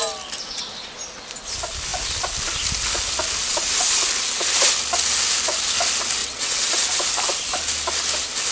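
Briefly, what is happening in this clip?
Water poured into an enamel bowl.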